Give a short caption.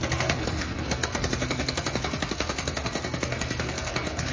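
Komatsu hydraulic excavator at work, its diesel engine running with a fast, continuous rattling clatter.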